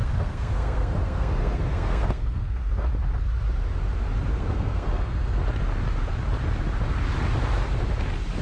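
Loud, steady rush of wind through the open door of a small propeller jump plane in flight, with the engine running underneath, buffeting a helmet camera's microphone.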